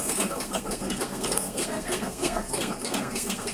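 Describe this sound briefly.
CPR training manikins being given chest compressions by two trainees at once: a fast, continuous run of clicks and knocks from the manikins' chests.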